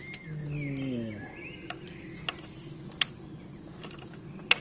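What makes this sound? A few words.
ratchet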